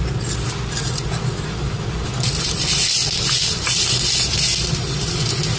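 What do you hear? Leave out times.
A small metal spatula scraping and tapping on a miniature metal tawa as it loosens and flips a tiny dosa. The short scrapes come in scattered bursts.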